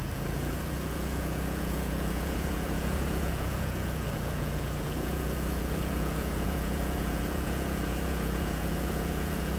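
Honda PCX scooter's single-cylinder engine running steadily as it rides along, a constant low hum with road noise and no change in revs.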